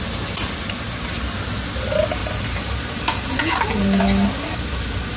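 Food sizzling in a pan on the stove, with a utensil stirring and clicking against the pot a few times.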